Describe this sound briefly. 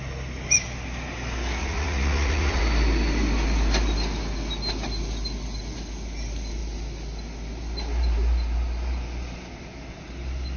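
Heavily loaded diesel truck passing close by.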